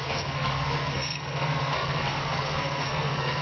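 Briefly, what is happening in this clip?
Electric streetcar running along the track: a steady rolling rumble with a low hum.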